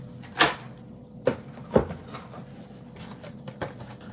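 Carded Hot Wheels cars in plastic blister packs being handled and lifted out of a cardboard box: a few short knocks and rustles of plastic and card.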